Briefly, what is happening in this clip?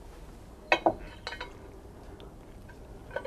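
Cast-iron Dutch oven and its lid clinking and knocking.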